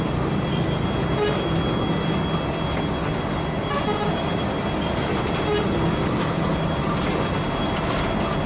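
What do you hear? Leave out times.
Heavy diesel earthmoving machinery, bulldozer and dump trucks, running steadily.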